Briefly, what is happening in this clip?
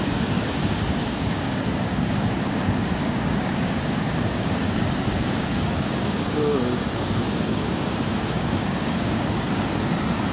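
Steady rushing of a waterfall, with white water spilling down rock ledges into a pool.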